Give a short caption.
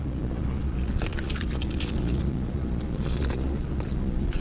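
Fishing lures and a plastic tackle box being handled as lures are picked through, giving scattered clicks and rattles over a steady low rumble of wind on the microphone.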